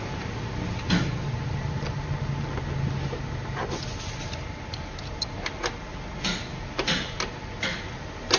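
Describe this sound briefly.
Hand tools and bolts being worked on an engine's top cover.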